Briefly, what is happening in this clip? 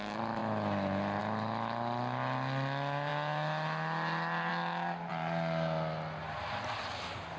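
Historic rally cars driven hard one after another, their engines revving high and rising and falling in pitch through the gear changes.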